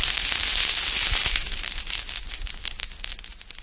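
Crackling noise full of sharp, irregular clicks, loudest at the start and fading steadily until it dies away near the end.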